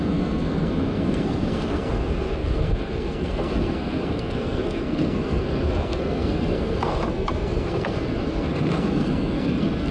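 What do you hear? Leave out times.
Strong wind buffeting the microphone over choppy water slapping against a small boat's hull.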